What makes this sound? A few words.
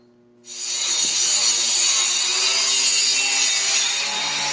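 grinder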